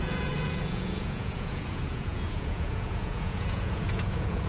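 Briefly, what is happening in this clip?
Steady low rumble of motor vehicles.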